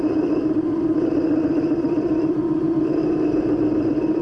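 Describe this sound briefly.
Chinese mini lathe running with a loud, steady whine from its motor and drive.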